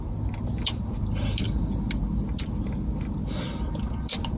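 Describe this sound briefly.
A person eating ice cream close to the microphone: scattered wet mouth clicks and lip smacks from chewing and swallowing.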